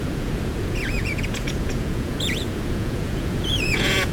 Luttons, UK - creaking tree branches ...
creaking tree branches ... add their calls to those of the birds that share the same space ... blue tit ... pheasant ... buzzard ... crow ... fieldfare ... blackbird ... treecreeper ... wren ... dpa 4060s in parabolic to MixPre3 ...
Malton, UK